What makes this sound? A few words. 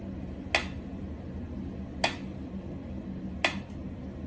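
metronome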